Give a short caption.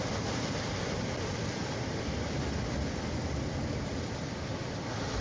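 Sea waves breaking and washing over concrete tetrapod blocks and rocks.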